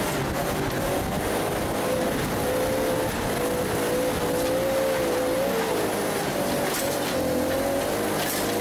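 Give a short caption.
Off-road 4x4's engine running hard under load, its pitch wavering up and down. A few short knocks sound over it.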